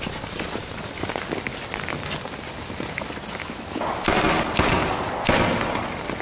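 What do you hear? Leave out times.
Six gunshots at irregular intervals.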